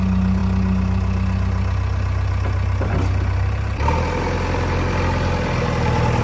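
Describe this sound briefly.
JCB 3DX backhoe loader's diesel engine running.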